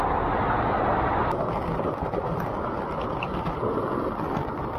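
Steady rushing of water at a waterfall, a constant noise without pitch that turns duller about one and a half seconds in.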